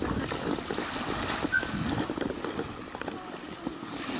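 Shallow seawater sloshing and lapping around an action camera held at the water's surface, with wind buffeting the microphone.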